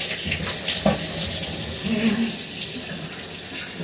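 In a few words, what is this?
faucet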